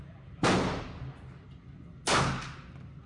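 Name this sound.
gunshot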